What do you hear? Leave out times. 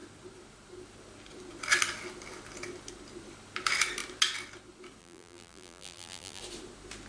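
Clusters of small clicks and rattles from the controller of a Tri-ang toy train set being worked and the metal track being handled, over a faint steady hum. The locomotive has stalled on the track and is not running.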